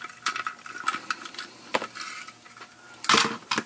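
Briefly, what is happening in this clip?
Small plastic clicks and rattles from handling and working loose a solar floodlight's plastic motion-sensor housing.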